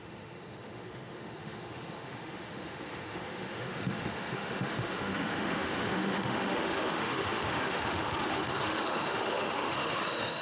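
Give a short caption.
Hornby OO gauge model HST train running along the track, growing louder as it approaches and passes.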